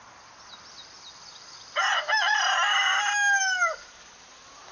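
Rooster crowing once: a loud cock-a-doodle-doo of about two seconds that starts about two seconds in and drops in pitch at the end.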